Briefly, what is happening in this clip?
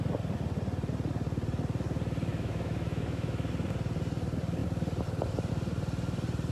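Steady low rumble of motorcycle engines and road noise while travelling down a street among a group of motorbikes.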